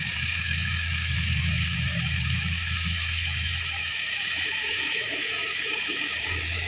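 Sonalika DI-50 RX tractor's diesel engine running under load while dragging a rotary tiller through dry soil, with a steady high hiss over it. The engine hum eases off about four seconds in and picks up again near the end.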